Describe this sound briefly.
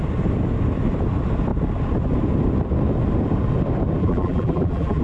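Steady wind rush buffeting the microphone while riding an electric bike, with a faint steady whine underneath.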